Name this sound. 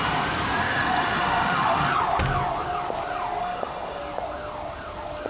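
siren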